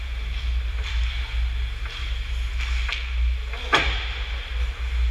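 Ice hockey play around the net: skate blades scraping the ice and sticks clicking, with one sharp crack about three and a half seconds in during a scramble in front of the goal, over a steady low rumble.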